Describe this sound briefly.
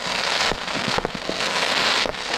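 Daytime fireworks bursting overhead: a dense, rapid barrage of bangs and crackling.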